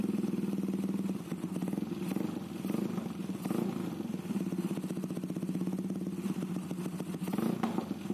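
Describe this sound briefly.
Yamaha 135LC's single-cylinder four-stroke engine idling steadily on a cold start after two weeks standing.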